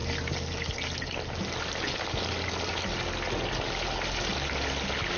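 Hot oil in an electric deep fryer crackling and sizzling hard as cornstarch-coated Dungeness crab pieces deep-fry. The crackle builds over the first two seconds.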